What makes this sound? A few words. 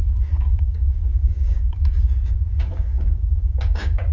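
breathing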